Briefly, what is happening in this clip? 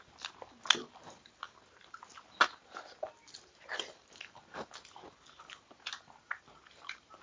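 Close-up eating sounds of rice and fish curry eaten by hand: chewing, mouth smacks and fingers working the food on steel plates, as irregular short clicks throughout.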